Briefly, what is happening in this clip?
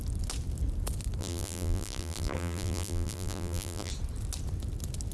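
Campfire crackling: irregular small pops and snaps over a low steady rumble.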